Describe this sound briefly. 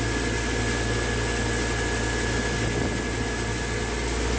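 Tractor engine running steadily to drive a borewell drilling rig, a deep, even hum.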